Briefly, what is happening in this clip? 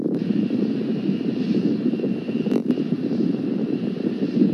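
A steady low rumbling noise with a faint, thin, high-pitched whine over it, broken by a few brief clicks and short dropouts.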